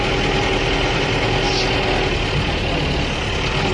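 Local bus engine running as the bus drives along, heard from inside the cabin: a steady engine hum over road noise.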